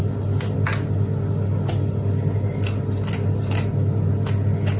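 Small metal blade scraping and cutting at the rotted stem base of an African violet cutting, clearing away root rot: faint, scattered short scrapes and clicks, one a little louder about half a second in.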